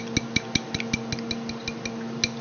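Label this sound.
jar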